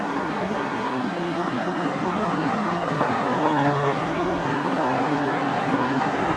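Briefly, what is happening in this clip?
Steady drone of heavy engines over a constant rushing hum.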